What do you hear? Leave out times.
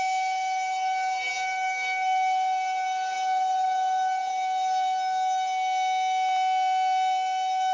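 Federal Signal 2001-130 electromechanical outdoor warning siren sounding a steady tone on test.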